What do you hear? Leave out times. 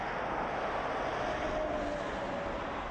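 Motor vehicles passing by on a highway.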